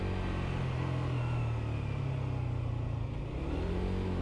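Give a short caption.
Suzuki GSX-R125's single-cylinder four-stroke engine, heard from on the bike, revving up and dropping in pitch at each gear change.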